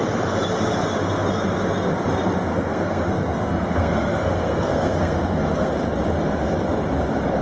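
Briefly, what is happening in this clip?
Konstal 105N trams running past each other on street tracks close by.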